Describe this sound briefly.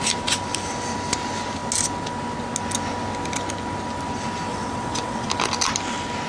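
Small sharp clicks and taps of a small screwdriver and T5 screws against the Nokia X7's plastic and metal case as the phone is handled.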